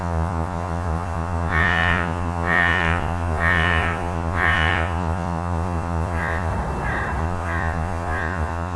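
A crow cawing four times in a row, then four quieter, shorter caws, over a steady low rumble.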